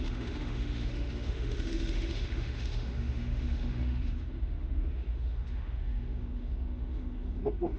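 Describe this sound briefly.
Vintage race car engine starting.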